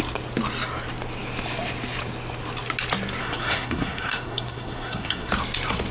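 Close-up mouth sounds of eating cheese-covered fried chicken: chewing with wet clicks and lip smacks scattered through, over a steady low hum.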